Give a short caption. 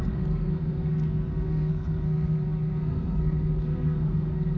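Steady drone inside an Airbus A320-232 cabin with its IAE V2500 engines at idle: a low hum with several fixed whining tones above it that do not change in pitch or level. Faint passenger voices murmur underneath.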